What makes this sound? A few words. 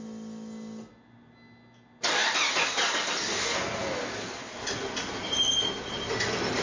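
car engine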